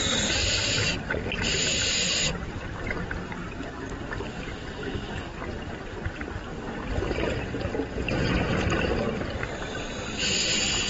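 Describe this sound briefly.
Scuba diver breathing through a regulator underwater.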